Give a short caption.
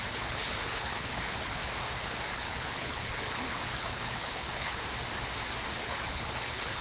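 Steady, even rushing noise that does not change and has no distinct events in it.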